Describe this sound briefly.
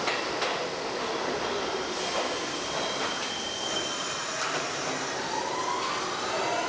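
R68 subway train running into an underground station and slowing to a stop: a steady rumble of the passing cars with repeated clacking over rail joints and brief high wheel squeals.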